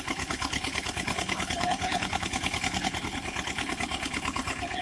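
Sonalika tractor's diesel engine running hard under load in a tug-of-war pull, with a steady rapid throb.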